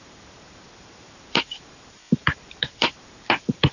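Computer mouse clicks in near silence: one click about one and a half seconds in, then a quick run of about seven clicks near the end.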